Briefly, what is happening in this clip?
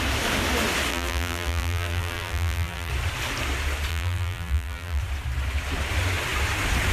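Sea surf washing over rocks and shallow water, with wind buffeting the microphone and a few small splashes of feet wading.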